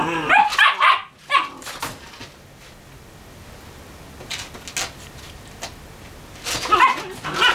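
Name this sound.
puppy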